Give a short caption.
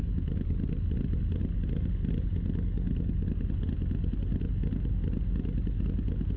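Rally car engine idling steadily at close range, a low, fast, even pulsing with no revs.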